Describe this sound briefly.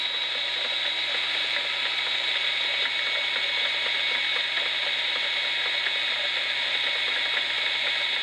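A die grinder spinning a small burr at medium speed, boring into a rubber stopper turning in a lathe, with the lathe running: a loud, steady high whine over a grinding noise.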